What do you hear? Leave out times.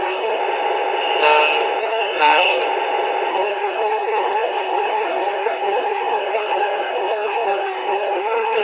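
Sound decoder of an HO-scale Fairbanks-Morse Train Master model playing a steady diesel engine sound through the locomotive's small, tinny speaker.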